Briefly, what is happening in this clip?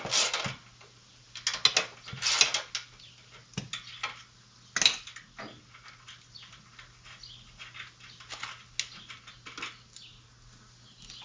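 Hand tools clinking and knocking on metal parts during mini bike assembly.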